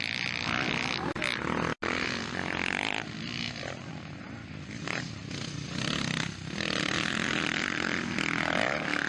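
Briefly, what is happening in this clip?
Motocross dirt bike engines revving up and down as the riders accelerate out of corners and race past.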